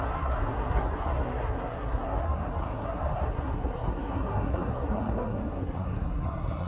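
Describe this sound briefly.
Jet engines of a Condor narrow-body twinjet at takeoff thrust during a rolling takeoff: a loud, steady rushing noise as the aircraft accelerates down the runway.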